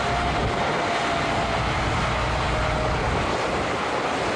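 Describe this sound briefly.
Heavy diesel engines of a tipper dump truck and a Shantui crawler bulldozer running steadily under load, with the rumble and clatter of dirt and rock sliding out of the raised dump body.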